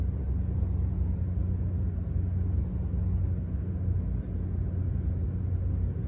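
Steady low rumble of an approaching Amtrak diesel locomotive, still some distance off.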